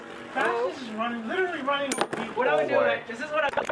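People's voices talking and exclaiming, with a few sharp clicks between the words.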